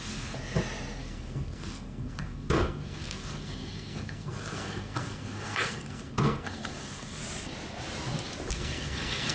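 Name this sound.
movement noise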